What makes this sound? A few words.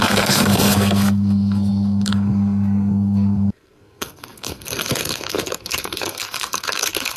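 plastic packet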